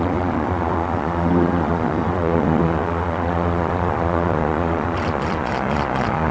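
Steady low rumble of a Boeing 767-300F's jet engines on final approach, still some way off, swelling briefly about one and two seconds in. A quick run of faint high ticks comes near the end.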